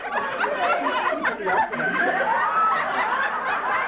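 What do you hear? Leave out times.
Audience laughing, with many voices overlapping.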